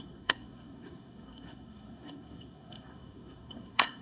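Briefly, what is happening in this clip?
Chewing and small mouth sounds of eating, with light clicks of a spoon and fork against bowl and plate.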